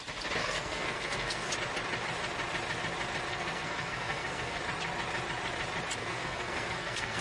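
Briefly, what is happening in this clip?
Steady engine-like mechanical running.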